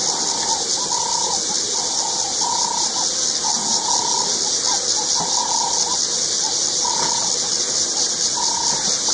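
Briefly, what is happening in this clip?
A steady, high-pitched insect chorus chirring throughout.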